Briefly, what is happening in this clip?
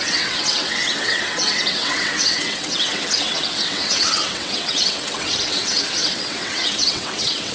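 Tissue paper crinkling and rustling as its folded layers are pulled apart and fluffed by hand: a dense run of small, high crackles.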